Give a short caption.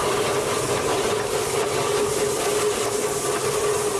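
Narrow-gauge steam locomotive under way: the steady running noise of its wheels and coupling rods on the track, with a constant hum.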